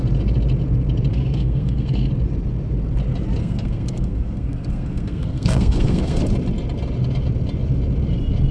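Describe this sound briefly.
Steady engine and road rumble of a moving car heard from inside the cabin.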